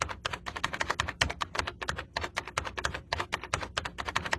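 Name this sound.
clicks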